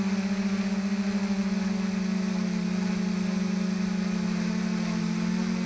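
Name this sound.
drone motors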